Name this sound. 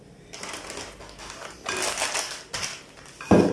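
plastic bag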